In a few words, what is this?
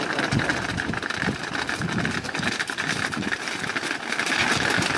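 cattle hooves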